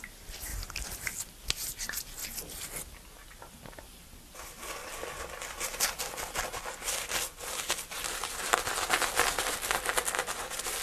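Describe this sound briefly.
Shaving brush working lather over a stubbled face: a continuous wet crackling and squishing.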